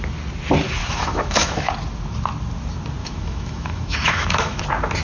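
Paperback picture book being opened, its cover and pages rustling and tapping in a few short handling noises, over a steady low hum.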